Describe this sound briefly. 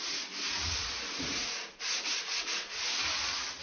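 Sandpaper rubbing along the edges of MDF wall panelling.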